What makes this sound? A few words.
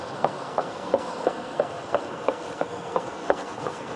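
onewheel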